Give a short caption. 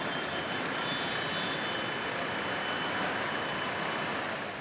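Road traffic noise, a steady dense hiss of passing vehicles.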